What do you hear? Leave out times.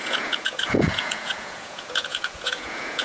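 Small metallic clicks and scrapes as the threaded ring of a stethoscope chest piece is screwed on by hand over a new aluminium beer-can diaphragm.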